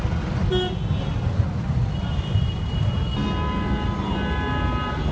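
Street traffic rumbling steadily with vehicle horns honking: a short toot just under a second in, then from about two seconds in several longer horns of different pitches, overlapping one another.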